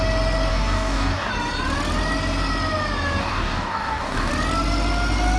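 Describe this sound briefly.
A TIDER 6-ton wheel loader's diesel engine running under load.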